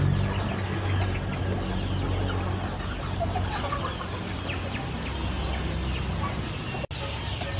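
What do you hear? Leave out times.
Chickens clucking over a steady outdoor background.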